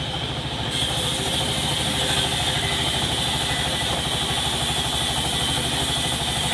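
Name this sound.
band saw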